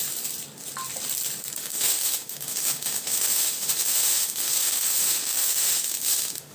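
Crinkling and rustling of a plastic garment packet as a folded blouse is handled and pulled out of it, with many small crackles. It stops near the end.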